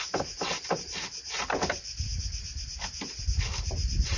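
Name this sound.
ratchet wrench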